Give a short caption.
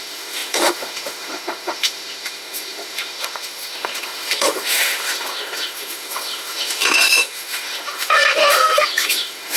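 Scattered clinks and scrapes of a serving spoon on stainless steel plates as rice, lentil soup and fiddlehead greens are dished out, with chickens clucking now and then.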